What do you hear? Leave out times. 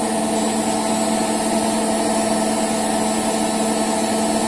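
Steady, unchanging hum of a small motor, with several fixed pitches.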